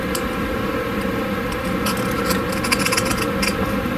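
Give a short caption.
Round diamond needle file scraping inside the turret hole of a plastic BRDM-2 model hull, widening it to seat a 5 mm magnet. The scraping is faint.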